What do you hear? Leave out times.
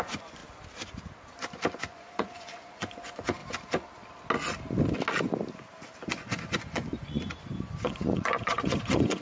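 Kitchen knife chopping green onions on a wooden cutting board in a run of sharp knocks.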